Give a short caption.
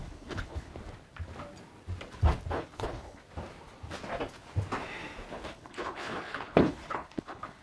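Footsteps of two people walking down carpeted stairs.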